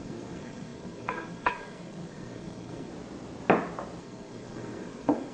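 A metal spoon clinking against a glass bowl about six times, irregularly, each clink ringing briefly, while dessert layers are spread and sprinkled. The sound cuts off abruptly near the end.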